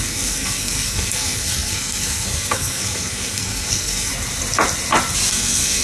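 Chopped onion and garlic sizzling steadily in hot ghee in a nonstick frying pan. A few light knocks of the wooden spatula come as it is stirred: one at the start, one about two and a half seconds in, and two louder ones close together near the end.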